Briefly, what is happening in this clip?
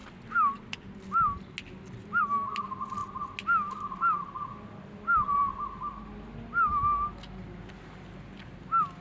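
Zebra dove (perkutut) singing in its cage: phrase after phrase of short, quick cooing notes.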